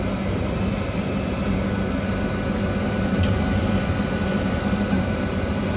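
Hot-meal vending machine humming steadily. A hiss of air starts suddenly about three seconds in and cuts off under two seconds later, with a small click.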